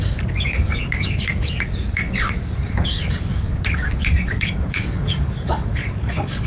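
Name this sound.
bulbul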